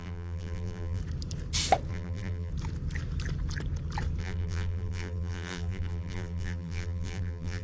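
Shiba Inu lapping water from a plastic bottle held out by hand: a quick, even run of wet clicks, about four a second. A sharp noise about two seconds in and a short squeak near the end stand out above the lapping.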